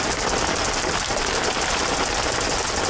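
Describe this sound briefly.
Rotating water sprinkler spraying.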